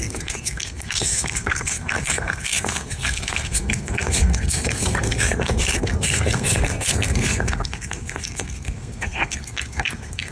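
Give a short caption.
A cat licking a wet lickable treat from a squeeze pouch.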